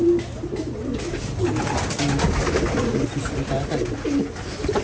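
Racing pigeons cooing, many low coos overlapping without a break.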